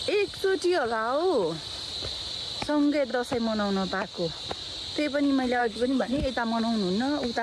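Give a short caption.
Steady high-pitched drone of insects chirring in the surrounding vegetation, heard under a woman's talking.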